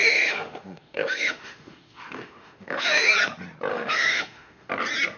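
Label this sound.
hog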